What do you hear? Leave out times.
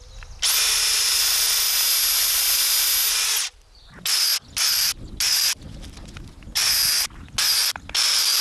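Cordless drill boring holes into a wooden log.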